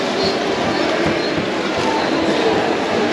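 Steady rolling noise of small wheels from a mobility scooter and a stroller moving over a tiled floor, with the low hubbub of a large indoor hall behind it.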